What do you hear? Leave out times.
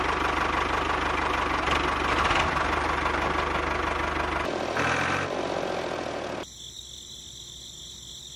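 A small motor running with a steady, busy mechanical rattle.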